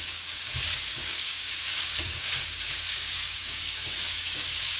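Tofu frying in a pan with a faint, steady sizzle, and a few soft knocks of a utensil against the pan.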